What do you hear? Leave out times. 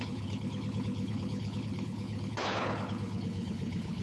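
A car engine fades in and runs steadily with an even pulse as an open convertible is driven.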